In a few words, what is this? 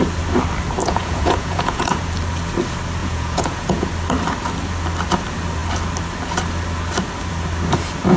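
metal parts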